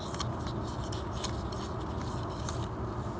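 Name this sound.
socket extension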